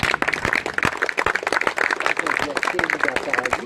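Scattered hand-clapping from a small group of people, the separate claps distinct and irregular, with a few voices under it.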